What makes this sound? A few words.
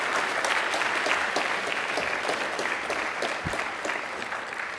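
audience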